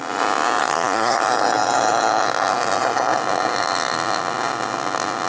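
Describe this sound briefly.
MIG welder arc crackling as square steel tubing is welded onto a car door.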